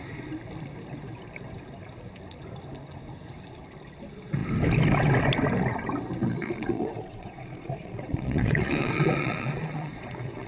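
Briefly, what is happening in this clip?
Scuba diver's breathing through a regulator, heard through a GoPro dive housing.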